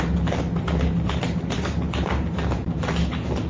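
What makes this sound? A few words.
typing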